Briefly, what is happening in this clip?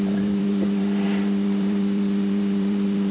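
Magnetic high-pressure sodium lamp ballasts humming steadily while running a 70 W high-pressure sodium lamp and an 80 W mercury vapour lamp, both all but fully warmed up. The hum is a low, unchanging drone of a few pitches together.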